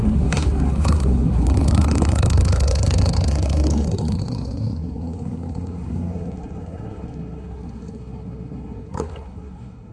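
Harley-Davidson touring motorcycle's V-twin engine, loud as the bike pulls away, swelling for a few seconds, then fading steadily as it rides off.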